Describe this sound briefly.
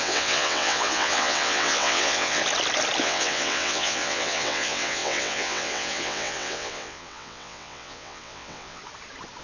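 Steady rush of running water.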